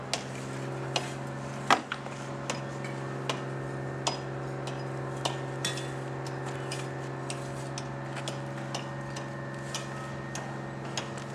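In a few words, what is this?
engine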